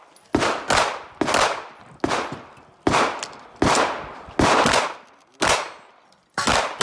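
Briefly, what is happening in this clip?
Semi-automatic pistol firing a string of about fifteen shots at an irregular pace, several as quick pairs. Each shot has a short echoing tail.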